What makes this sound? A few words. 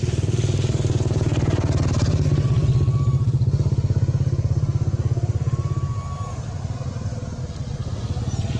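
engine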